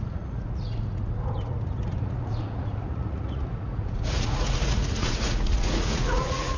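Outdoor ambience with a low steady hum and a few faint bird chirps. About four seconds in it changes suddenly to the crinkle and rustle of plastic garbage bags being handled inside a dumpster, with a short squeak near the end.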